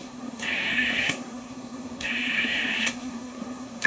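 Amateur radio transceiver on the 6-metre band: two short bursts of receiver hiss, each under a second, switching in and out with a click. A faint steady hum runs underneath.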